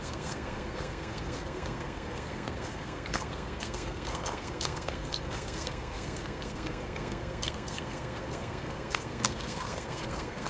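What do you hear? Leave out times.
Chewing a mouthful of blended bag ice.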